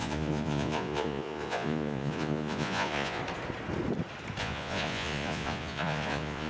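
Hydraulic excavator's demolition attachment breaking up a reinforced-concrete building: continuous crunching of concrete with many irregular sharp cracks and knocks of breaking and falling debris, over the machine's running engine.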